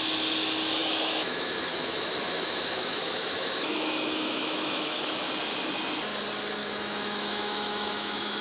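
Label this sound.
robot vacuum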